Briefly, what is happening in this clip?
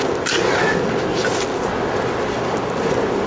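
A shovel digging into the forest floor.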